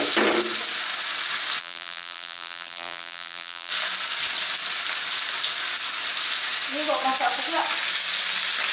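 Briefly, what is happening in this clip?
Torpedo scad (chencaru) frying in hot oil in a nonstick pan, a steady sizzle throughout.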